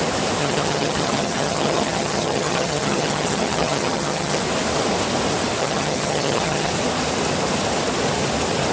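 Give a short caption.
Rocky stream rushing in white water over and between boulders: a steady, full rush of water that does not change.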